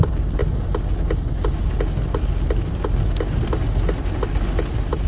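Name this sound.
turn signal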